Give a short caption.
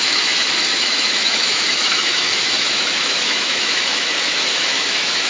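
Hop-picking machine running.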